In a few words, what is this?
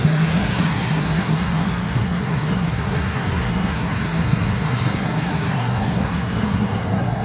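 vehicle engine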